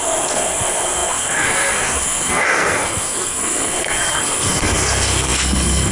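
Steady high-pitched jungle insect chorus. Two short splashes of water come about one and two seconds in as the big tarpon is handled beside the raft. A low hum joins about four seconds in.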